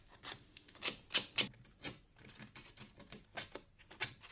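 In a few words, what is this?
sandpaper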